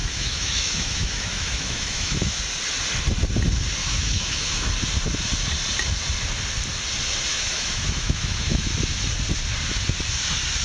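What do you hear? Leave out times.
Steam locomotive 3801, a streamlined NSW C38-class 4-6-2, starting away with its train: a loud, steady hiss of steam from the open cylinder drain cocks over a low rumble.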